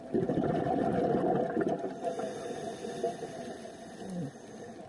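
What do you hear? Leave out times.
Scuba diver breathing through a regulator underwater.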